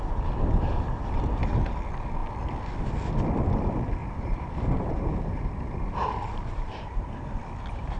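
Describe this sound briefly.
Wind buffeting a chest-mounted action camera's microphone while riding a bicycle on a paved road, a steady low rumble.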